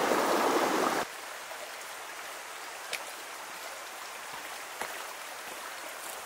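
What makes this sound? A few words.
river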